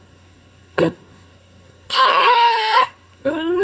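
An eight-week-old baby on his tummy gives one loud, wavering cry lasting about a second, about halfway through, followed by a shorter, lower vocal sound near the end.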